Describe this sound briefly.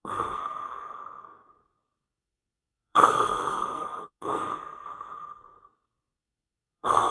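A man snoring in his sleep.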